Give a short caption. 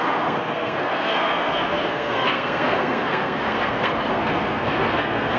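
Business jet's twin rear-mounted turbofan engines climbing overhead.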